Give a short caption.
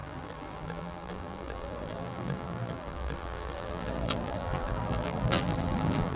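Car heard from inside the cabin.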